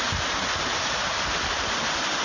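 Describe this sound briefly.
Small mountain waterfall spilling over limestone ledges into a rocky stream: a steady rush of falling water.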